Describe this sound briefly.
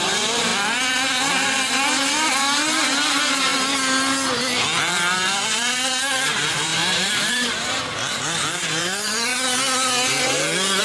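Several 5th-scale RC off-road race trucks with small two-stroke gas engines revving up and down together, their pitches rising and falling over one another.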